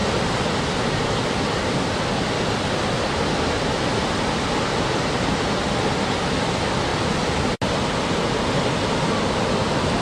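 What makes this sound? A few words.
ocean surf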